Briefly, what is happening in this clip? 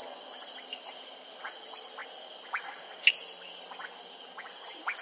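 Crickets in chorus, a steady high-pitched trill, with frogs calling in many short, irregular clicks through it.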